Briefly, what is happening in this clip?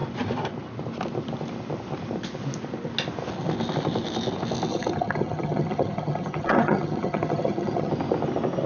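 A pot of pot-au-feu broth with vegetables bubbling on the stove.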